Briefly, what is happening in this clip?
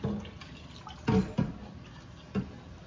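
Dishes being washed by hand at a kitchen sink: a glass dish knocks and clunks repeatedly against the sink and other dishes.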